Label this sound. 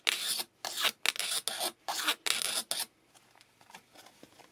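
file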